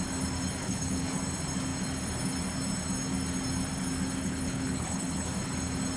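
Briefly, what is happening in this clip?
Steady low hum of a stationary electric train's onboard equipment.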